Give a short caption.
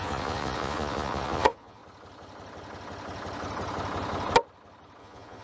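Tractor engine idling steadily.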